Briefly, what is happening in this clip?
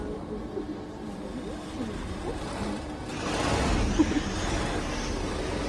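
Sewing machines running in a sewing room, with two rushes of hiss.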